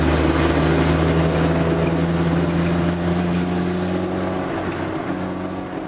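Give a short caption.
A car engine heard from inside the cabin, running at steady revs.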